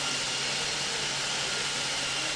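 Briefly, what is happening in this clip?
Biesse Rover 322 CNC router machining a wooden panel: a steady, loud machine noise with several high whining tones over a low hum.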